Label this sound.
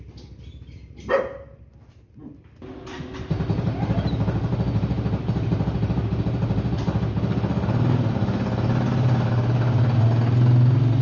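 motorcycle engine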